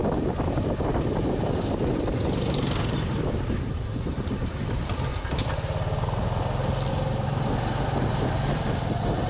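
A steady low rumble with wind noise, like a vehicle on the move. A brief hiss swells and fades about two and a half seconds in.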